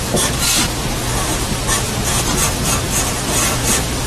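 Pencil scratching on paper in a run of short, faint strokes, with one louder stroke under a second in.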